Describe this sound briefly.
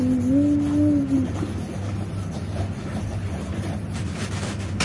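Coloured pencil scribbling on sketchbook paper in quick back-and-forth strokes.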